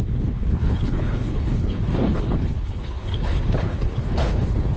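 Steady low rumble of wind buffeting a bike-mounted action camera's microphone, mixed with tyre noise on pavement, with scattered small clicks and rattles from the riding bicycle.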